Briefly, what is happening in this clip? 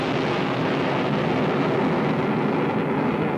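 Twin J79 turbojets of a US Navy McDonnell F-4 Phantom II at full power during a carrier take-off.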